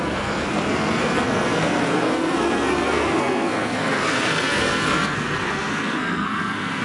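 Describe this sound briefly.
Fire engines and other emergency vehicles driving past in street traffic, their diesel engines running with tyre and road noise.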